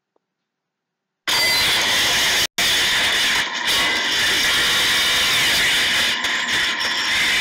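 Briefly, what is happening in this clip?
Soundtrack of a military robot video playing from a phone, heavily overloaded into a harsh, continuous distorted noise with no clear speech.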